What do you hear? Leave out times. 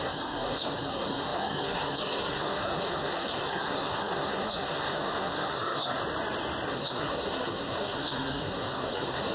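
Swollen floodwater rushing past in a steady, even roar of moving water.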